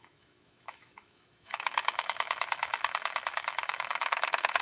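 Homemade one-cylinder solenoid engine starting up about one and a half seconds in, then running as a rapid, even clatter of clicks that grows louder.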